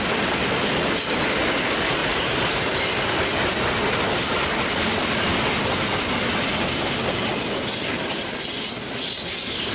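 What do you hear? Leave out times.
Double-stack intermodal freight train's well cars rolling past close by: steady, loud noise of steel wheels running on the rails.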